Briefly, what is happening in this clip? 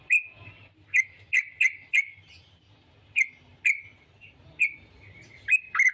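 Yellow-vented bulbul calling: loud clusters of short, sharp chirps.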